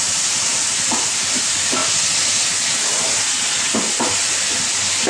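Onion-tomato masala with boiled eggs sizzling in a frying pan as it is stirred, with a few soft knocks of the spatula against the pan.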